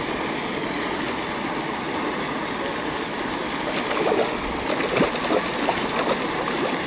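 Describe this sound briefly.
A spinning reel winding and ratcheting as a rainbow trout is played on the line, over a steady rush of water from the pond's water jet.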